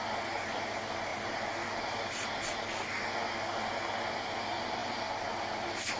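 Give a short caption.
Neakasa P0 Lite pet-grooming vacuum running steadily: an even airflow hiss with a faint hum, broken by a couple of brief clicks.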